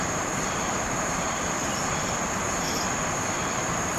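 Steady, high-pitched insect chorus of crickets, one unbroken shrill tone over faint outdoor hiss.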